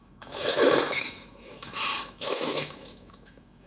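A child slurping jjamppong noodles off chopsticks: two long, loud slurps, the first about half a second in and the second about two and a half seconds in.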